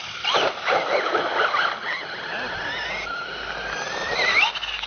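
Brushless electric motor of a Losi LMT RC mega truck whining under throttle; about three seconds in the whine climbs steadily in pitch for over a second, then cuts off abruptly when the throttle is let off. Just before this, right after the start, comes a short jumble of noise as the airborne truck comes down.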